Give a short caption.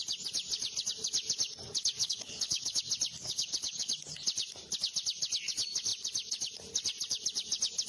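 Caged ciblek gunung, a prinia kept as a songbird, singing a long, unbroken rolling trill of very fast, high-pitched notes.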